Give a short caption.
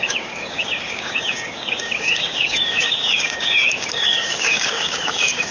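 Small birds calling in the reeds.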